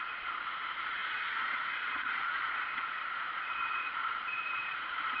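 Steady outdoor garden ambience: an even high hiss, with three short high notes about two thirds of the way through.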